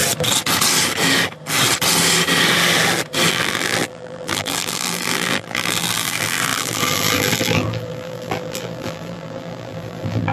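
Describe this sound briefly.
Bowl gouge cutting a spinning monkey puzzle log on a Record Power wood lathe.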